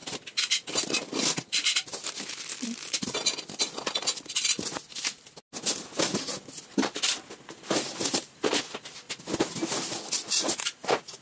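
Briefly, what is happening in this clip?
Cardboard packaging and black slotted steel rack posts being handled and lifted out of their box: irregular rustling, scraping and light knocks.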